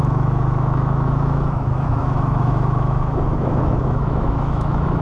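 Motorcycle engine running at a steady pace while riding, with a constant rush of wind and road noise.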